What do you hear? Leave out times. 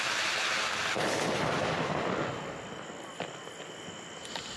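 ATLAS 1700 firework rockets.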